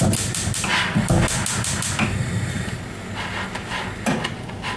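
Kitchen utensils clicking and knocking against a pan and dishes: a quick run of clicks over the first two seconds, then quieter, with one more knock near the end.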